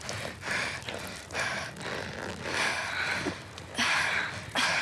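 A person breathing hard, with hissy breaths about once a second.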